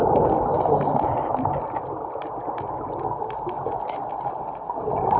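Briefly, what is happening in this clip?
Underwater sound of a scuba dive: the gurgling rush of exhaled regulator bubbles that swells and fades, with a faint steady high whine and scattered sharp clicks.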